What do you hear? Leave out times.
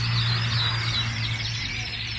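Show canaries singing.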